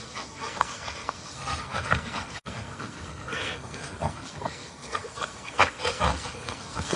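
Rottweiler panting, in short irregular breaths.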